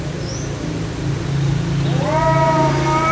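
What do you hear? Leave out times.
Two cats caterwauling at each other in a face-off: long, drawn-out yowls that rise and fall in pitch, one after another and sometimes overlapping, the hostile yowling of a territorial standoff before a fight.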